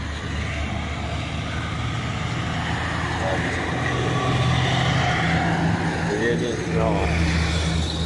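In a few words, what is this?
vehicle engine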